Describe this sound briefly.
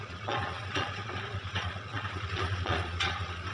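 Plastic spatula scraping and tapping a nonstick frying pan, stirring food frying in oil with a light sizzle.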